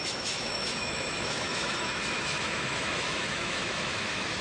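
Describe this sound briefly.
Passenger train hauled by a ČD class 210 electric locomotive rolling slowly past.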